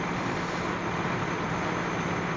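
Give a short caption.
Fire truck's heavy diesel engine running steadily: a loud, even drone with a constant low hum.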